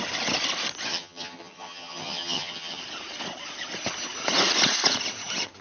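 Radio-controlled trail truck's electric motor and gear drive whining and squealing as it crawls over the course, with scraping and a few short knocks from the truck on the obstacles. It gets louder for about a second around four and a half seconds in.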